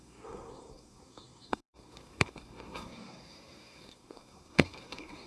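Handling of a baitcasting rod and reel: a few sharp clicks, the loudest near the end, amid soft rustling.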